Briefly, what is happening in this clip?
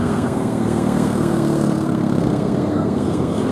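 Several racing go-karts with 5 hp Briggs & Stratton flathead (Raptor) engines running hard around a dirt oval, their engines overlapping in a continuous drone.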